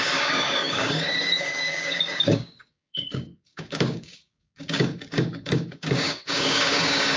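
Power drill with a hole saw cutting a hole through a boat deck. The motor runs steadily with a whine that shifts in pitch, breaks into short stop-start bursts for about four seconds, then runs steadily again.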